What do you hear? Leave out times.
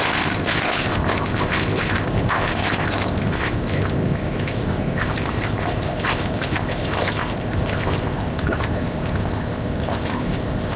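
Shallow water splashing and trickling, with scattered small splashes and clicks.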